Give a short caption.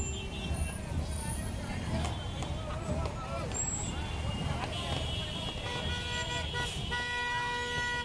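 Motorcycle and car horns tooting again and again in a street packed with slow-moving motorcycles and cars, over engine rumble and crowd voices.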